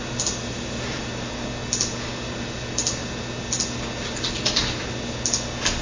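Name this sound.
clicks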